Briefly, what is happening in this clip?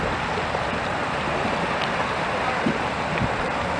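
Bubbling mud pot: a steady hissing noise with a few soft, scattered pops.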